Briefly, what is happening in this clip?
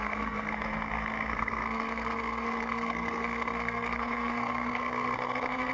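2009 Kawasaki ZX-6R inline-four sport-bike engine at speed on a racetrack, recorded at the tail. Its pitch falls as the rider slows.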